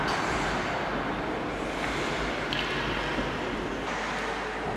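Indoor ice rink ambience: a steady rushing noise of skates carving the ice and the rink's machinery, with a few short sharp clicks from sticks or pucks.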